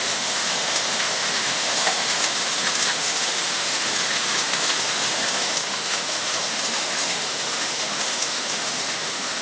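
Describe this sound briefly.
Small hail mixed with rain pelting a concrete walkway: a dense, steady hiss scattered with sharp ticks of hailstones striking.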